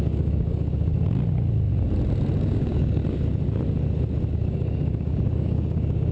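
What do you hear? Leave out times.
Harley-Davidson V-twin motorcycle engine running steadily at cruising speed, heard loud and close from a camera mounted on the bike itself.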